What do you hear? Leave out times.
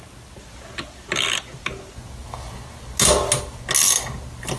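Hand socket ratchet wrench clicking in short runs with pauses between as bolts are loosened on a mini bike's small single-cylinder engine.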